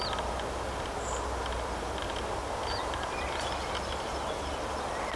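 Outdoor natural ambience: a steady low rumble and hiss with scattered faint, short high chirps, most likely small birds calling.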